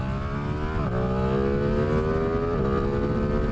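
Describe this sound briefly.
Ducati Streetfighter V2's V-twin engine accelerating hard through the gears.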